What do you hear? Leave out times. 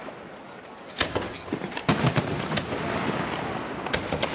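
Aerial firework shells bursting in a rapid barrage.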